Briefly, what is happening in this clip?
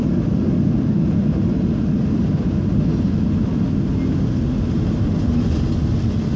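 Boeing 737 heard from the cabin over the wing during its landing rollout: a loud, steady roar of the engines, in reverse thrust, and the rush of the runway.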